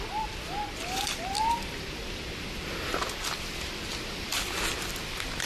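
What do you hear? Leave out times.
Puppy whimpering.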